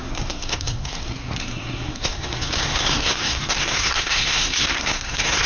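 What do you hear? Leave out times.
Printed tissue paper crinkling and rustling in the hands as it is lifted and positioned.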